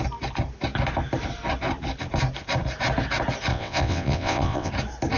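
A small metal scratcher scraping the coating off scratch-off stickers on a paper savings card: a quick, irregular run of faint short scraping strokes.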